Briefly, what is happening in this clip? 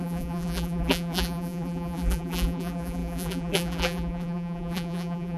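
A deck of tarot cards being shuffled by hand, with irregular sharp clicks of the cards against each other, over a steady low hum.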